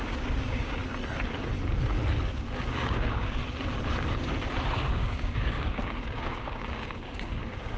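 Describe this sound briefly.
Mountain bike riding dirt singletrack: wind rumbling on the microphone over a steady hiss of tyres on dirt, with small clicks and rattles from the bike.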